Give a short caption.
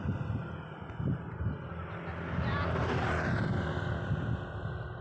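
Wind buffeting the microphone in uneven gusts.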